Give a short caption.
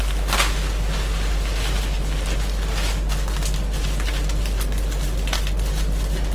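Plastic bubble wrap crinkling and rustling as bubble-wrapped parts are handled and pulled out of a cardboard box, with scattered sharp crackles at uneven intervals.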